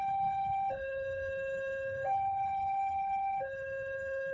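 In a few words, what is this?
level crossing alarm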